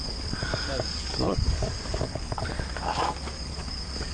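Handling noise as a model racing plane is readied on the ground, engine not running: scattered clicks and knocks, with a louder thump about one and a half seconds in. A steady high-pitched whine sits underneath, with faint distant voices.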